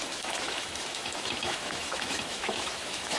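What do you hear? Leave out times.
Rain falling steadily, with a hiss of drops and many small drip ticks on wet ground and leaves.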